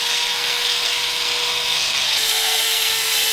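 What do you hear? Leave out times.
A small electric power-tool motor runs at a steady high pitch.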